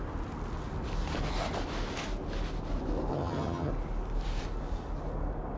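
Wind rumbling on the microphone, with a few brief rustles of handling or clothing.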